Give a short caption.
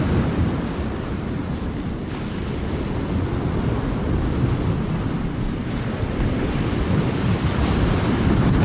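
Rain-and-thunder ambience.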